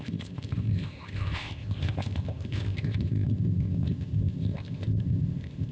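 Small fishing boat at sea, with a steady low rumble and scattered clicks and knocks as a longline is hauled in by hand over the gunwale.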